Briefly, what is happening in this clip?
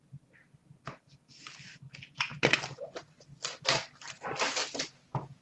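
Plastic shrink wrap and a cardboard card box being handled and opened: crinkling and rustling with scattered light taps.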